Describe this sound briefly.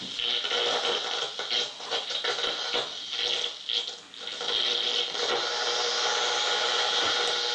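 Static and hiss from a National HRO-60 valve communications receiver being tuned.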